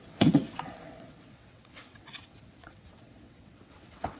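Handling noise at a workbench: a knock about half a second in, then a few faint clicks of a screwdriver and metal parts of a phonograph spring motor being moved about.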